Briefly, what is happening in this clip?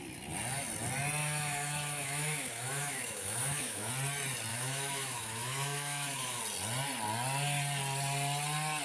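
Stihl chainsaw cutting into a large tree stump, its engine pitch rising and falling continuously as the chain works through the wood.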